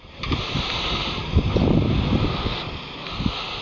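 Wind buffeting the camera microphone outdoors: uneven low rumbling gusts over a steady hiss, fading in just after the start and loudest around two seconds in.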